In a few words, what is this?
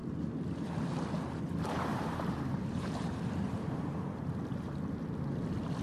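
ambient noise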